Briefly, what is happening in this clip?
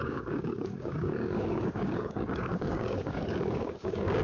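Male lions roaring almost without pause as they fight, the pride's male beating off nomadic males trying to take over the pride. The sound drops away for a moment a few times.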